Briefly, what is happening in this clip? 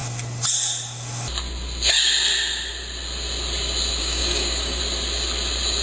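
Adult giant panda chewing bamboo.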